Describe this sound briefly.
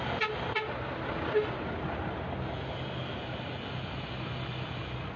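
A column of large military trucks idling, heard from a moving bicycle with wind and road noise on the microphone.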